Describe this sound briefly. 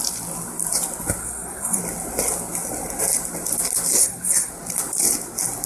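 Homemade blue floam being squeezed and poked by hand, giving irregular small crackles and crinkling noises with no steady rhythm.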